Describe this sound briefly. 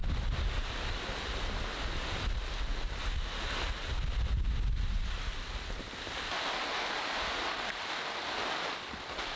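Heavy rain pouring down steadily.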